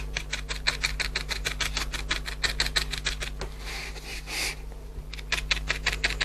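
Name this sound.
felting needle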